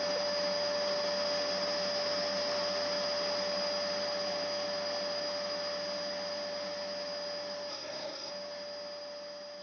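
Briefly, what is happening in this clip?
Scheppach SD1600V scroll saw cutting through thick aluminium plate: a steady motor hum with a harsh rasping of the blade in the metal.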